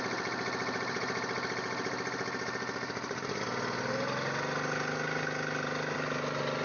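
Honda 30 HP four-stroke three-cylinder outboard running with its cowling off, a fast, even mechanical chatter that smooths out and picks up slightly in speed about halfway through.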